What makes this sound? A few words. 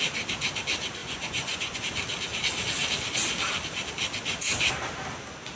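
paintbrush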